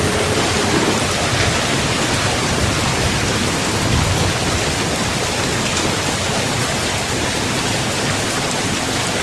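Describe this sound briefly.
Exterior rain ambience in a residential area: a soft, steady hiss of falling rain with a few sharp single drop ticks standing out.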